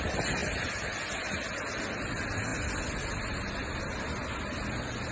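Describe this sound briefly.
Steady wash of noise from rain and traffic tyres on a wet road.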